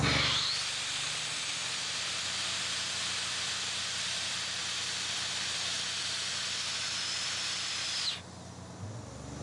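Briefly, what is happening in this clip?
Chicago Pneumatic CP69 pneumatic rock drill working in granite.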